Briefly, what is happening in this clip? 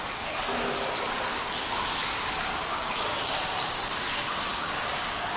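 Water drops falling irregularly into still water in a cave, each drip a sharp click or short pitched plink, over a steady hiss of more dripping and trickling water.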